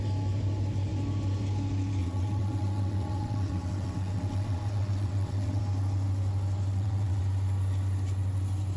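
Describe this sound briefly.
CSX freight train passing close by: the steady deep drone of its diesel locomotives runs with the rolling noise of freight cars on the rails.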